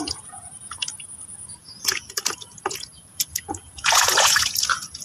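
Shallow water splashing and sloshing for about a second, starting about three and a half seconds in, as a hooked climbing perch (koi) struggles at the surface among the weeds. A few faint sharp clicks come before it.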